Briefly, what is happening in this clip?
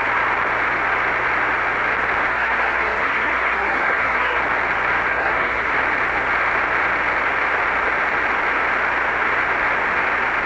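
Steady radio static hiss on an open, band-limited air-to-ground voice channel, with a low steady hum underneath. No one is speaking on the link.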